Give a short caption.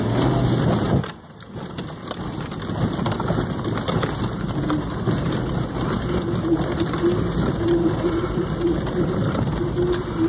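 Vehicle driving slowly over a rough dirt track through woods: engine hum mixed with the rumble and crunch of tyres on dirt.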